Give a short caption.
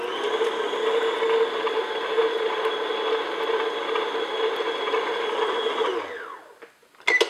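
Electric stand mixer beating butter and cream cheese in a steel bowl.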